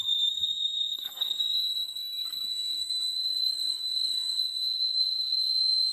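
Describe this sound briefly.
Stainless-steel camp kettle whistling at the boil, steam jetting from its spout: a loud, high, steady whistle that rises slightly as it starts, holds.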